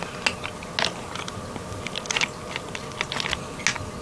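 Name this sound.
cat eating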